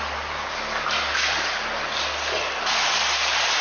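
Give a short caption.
Rushing floodwater running through a tunnel.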